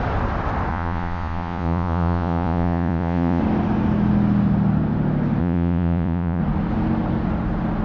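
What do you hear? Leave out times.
Engines of vehicles passing on the road over a steady traffic rumble.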